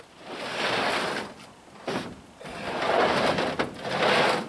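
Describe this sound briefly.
Concrete blocks being shifted across a pickup truck's bed.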